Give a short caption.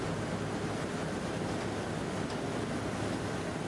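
Claas Lexion combine harvester working with a Shelbourne RSD stripper header: a loud, steady mechanical noise of the running machine.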